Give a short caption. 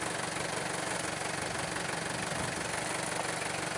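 Toyota forklift engine running steadily.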